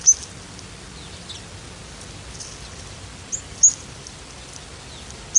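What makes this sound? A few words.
songbird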